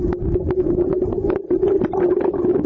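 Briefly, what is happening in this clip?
Sea sound heard through a camera held underwater: a muffled, steady hum with low rumble, and many scattered clicks and crackles.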